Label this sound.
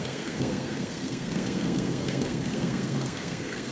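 thunderstorm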